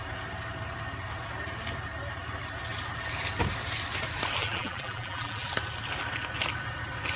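4x4 SUV engine running low and steady as the vehicle crawls slowly through a mud hole, with scattered crackling and scraping from the tyres, mud and brush, and one knock about three and a half seconds in.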